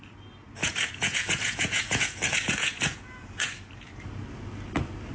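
Quick tapping on a black leather ottoman: a fast run of taps for about two seconds, then a few single taps.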